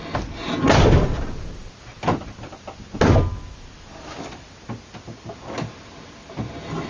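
The two rear doors of a VW Crafter van being shut one after the other, heard from inside the cargo area: two heavy slams about two seconds apart, with a few faint knocks in between and after.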